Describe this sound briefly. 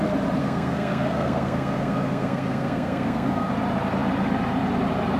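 Diesel-electric freight locomotive running as it approaches: a steady engine drone that grows slowly louder.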